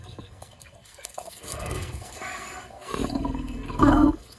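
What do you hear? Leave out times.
Deep African elephant rumbles at close range.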